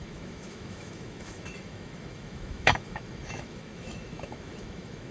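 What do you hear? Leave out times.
A flat stone and a rebar stand being handled and set in place.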